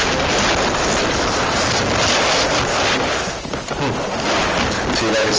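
Loud, dense rustling and rumbling of cloth rubbing against the camera microphone, easing briefly about three and a half seconds in.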